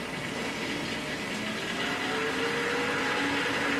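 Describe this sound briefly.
PC watercooling pump running as water starts flowing through a newly filled loop, pushing air out of the system. A steady rushing with a faint whine that slowly rises and grows a little louder.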